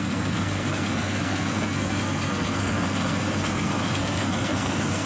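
Engine of a rice combine harvester running steadily at work: a constant low hum under an even hiss.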